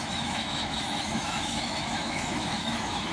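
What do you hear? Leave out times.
Tracked earthmoving machine moving under power: diesel engine running with the squeal and clanking of steel crawler tracks, growing slowly louder.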